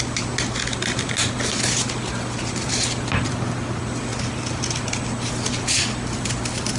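Scissors snipping through a folded square of paper: a string of faint, unevenly spaced snips and blade clicks with brief paper rustles between them.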